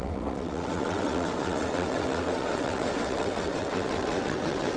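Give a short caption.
EMD diesel road-switcher locomotives (GP40-2s and a GP9) moving slowly through a rail yard, engines running and wheels rolling on the rails.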